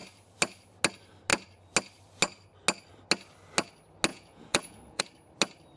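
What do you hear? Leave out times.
A hand hammer strikes a steel rebar pin again and again, driving it into the ground by hand.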